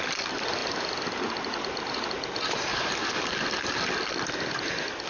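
Spinning reel being cranked to wind in a hooked fish: a steady mechanical whirring of the reel's gears with faint rapid ticking and a few light clicks.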